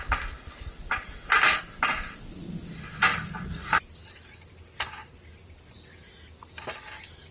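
Burlap fabric rustling and scraping as a liner is pushed and folded into a metal wire basket, with light clinks from the wire frame; the handling strokes are irregular and sharp, then about three and a half seconds in it goes quieter with only a few faint clicks.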